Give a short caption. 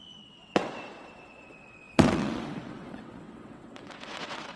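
Aerial fireworks.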